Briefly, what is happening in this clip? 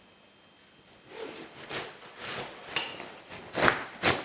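Hiking backpack being packed by hand.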